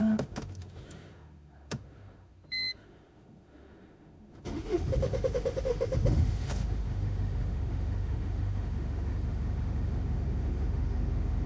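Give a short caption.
Mercedes C 220 CDI (W203) 2.2-litre four-cylinder common-rail diesel started for the first time after new copper injector washers were fitted.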